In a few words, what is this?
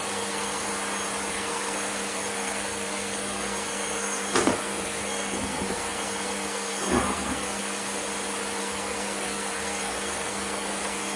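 vacuum cleaner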